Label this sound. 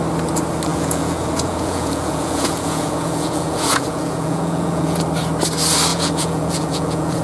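pistol holster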